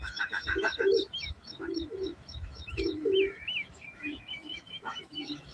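Doves cooing in a repeated low call while small birds chirp over them in quick high notes, with a wavering whistled call a little past halfway.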